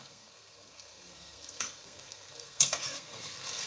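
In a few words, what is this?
frying pot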